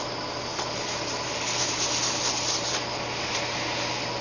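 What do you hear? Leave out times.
Ragdoll kitten's claws scrabbling on a quilted cloth cover.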